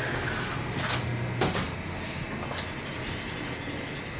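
Claw crane machine running: a steady low motor hum with a few sharp clicks and knocks as the claw is being positioned.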